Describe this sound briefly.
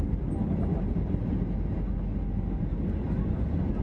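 Steady cabin noise of a Boeing 737-800 on its landing approach, heard from a window seat near the wing: an even, low rumble of engines and rushing air that holds level throughout.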